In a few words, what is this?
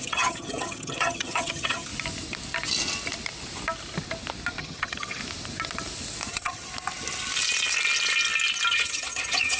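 frying oil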